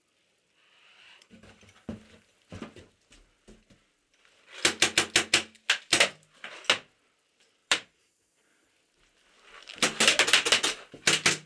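Paintball markers firing inside a wooden bunker, sharp pops in quick strings: about eight shots in a second about four and a half seconds in, a few single shots, then a longer rapid burst near the end.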